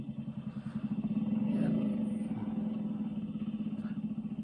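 Small single-cylinder motorcycle engine running in a fast, even putter as the bike is ridden, swelling about a second in. It is heard as the playback of a riding video through a TV speaker.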